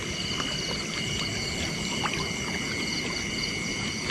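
Cast net being drawn in through shallow water, with soft sloshing and a few faint clicks, over a steady chorus of night insects.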